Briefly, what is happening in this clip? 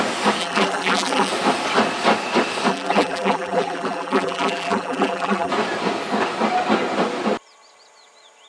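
LMS Black 5 steam locomotive working a train away.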